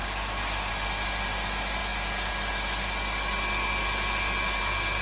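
Motorcycle brake shoe grinding machine running steadily: its electric motor and spinning grinding wheel give a constant hum with a thin, steady high whine.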